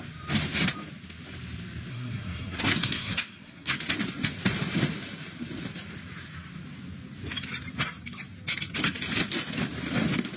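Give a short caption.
Hydraulic excavator's grapple crushing and tearing a helicopter's metal airframe: repeated crunching, scraping and clanking of metal over the steady drone of the excavator's diesel engine.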